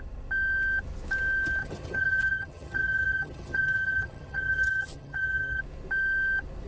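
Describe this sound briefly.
Small car's engine and tyres rumbling at a crawl.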